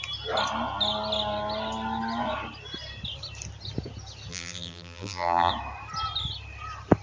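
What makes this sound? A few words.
cow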